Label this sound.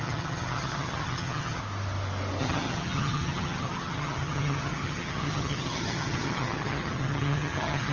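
traffic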